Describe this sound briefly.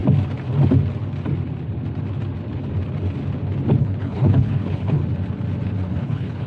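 Rain tapping irregularly on a car's windshield and roof over the steady low hum of the car driving on wet road, heard from inside the cabin.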